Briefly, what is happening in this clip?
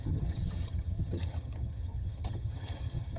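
Lake water splashing and lapping around a small aluminium fishing boat as a fish is landed in a net.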